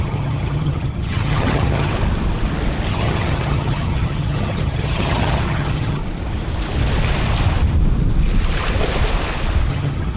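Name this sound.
waves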